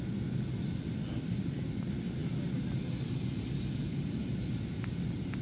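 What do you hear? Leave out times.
Steady low rumble inside a jet airliner's cabin during descent: engine and rushing-air noise, with a few faint clicks.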